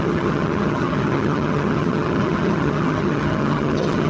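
Steady even background noise, like a room fan running. About four seconds in comes a single short mouth smack as a handful of khichuri goes into the mouth.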